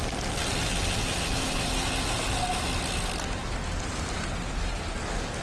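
Road bike rolling on wet pavement: a steady hiss of tyres on the wet road over a low wind rumble on the microphone.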